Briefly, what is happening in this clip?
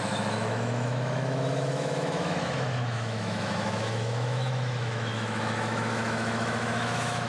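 Heavy diesel engines of an International Harvester Pay Loader 560 wheel loader and a Pay Hauler 350B dump truck working at a loud, steady level.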